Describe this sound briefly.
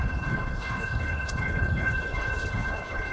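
Level-crossing warning bell ringing on without a break while a VIA Rail train led by two GE P42DC diesel locomotives approaches.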